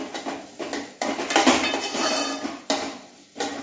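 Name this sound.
spoon and pot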